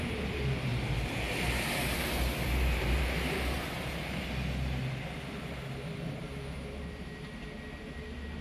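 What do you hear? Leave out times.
Northern Class 195 diesel multiple unit pulling away from the platform: its underfloor diesel engines work hard.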